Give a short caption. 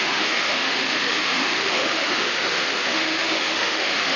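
Bathtub faucet running steadily, water pouring into the tub.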